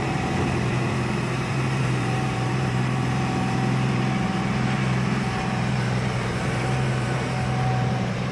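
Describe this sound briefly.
Massey Ferguson 1736 compact tractor's diesel engine running steadily under load while it drives a front-mounted two-stage snow blower whose auger and impeller throw snow out the chute.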